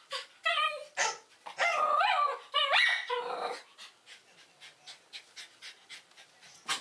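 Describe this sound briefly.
Dogs barking in rapid, excited volleys: a Maltese going nuts at a dog barking in a video played through computer speakers.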